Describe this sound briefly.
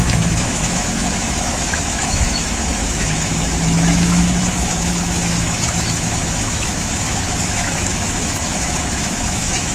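Spring water spouting from a pipe in a stone wall and splashing onto a pile of rocks, a steady trickling and splashing flow.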